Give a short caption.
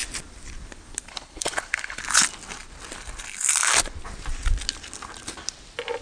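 Knife cutting and hands tearing fat and membrane off a raw bone-in beef rib section on a wooden cutting board.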